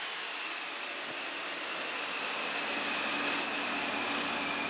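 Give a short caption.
Procharged LSX 376 V8 in a C6 Corvette making a full-throttle pull on a chassis dyno.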